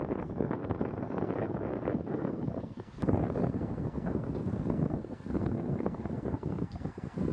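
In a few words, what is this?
wind noise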